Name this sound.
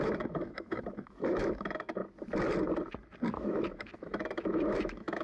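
dirt bike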